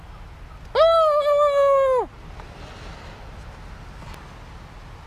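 A person's voice giving one long held call of just over a second, about half a second in, starting and stopping abruptly with a slight drop in pitch at the end.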